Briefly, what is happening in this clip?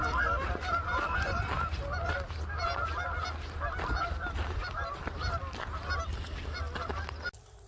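A flock of Canada geese honking in many overlapping calls as they fly off, the honking fading with distance.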